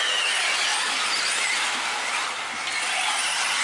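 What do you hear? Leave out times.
Several 2WD off-road RC buggies racing on a dirt track: their motors give high-pitched whines that rise and fall and overlap as the cars speed up and slow down, over a steady hiss.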